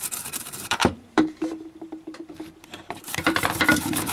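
Thinner-soaked cotton wad scrubbed back and forth over the solder side of a TV circuit board, wiping off soldering residue. The scratchy rubbing comes in two spells, about the first second and again over the last second and a half.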